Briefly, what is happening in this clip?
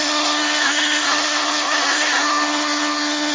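Electric router spindle on a woodworking machine spinning up.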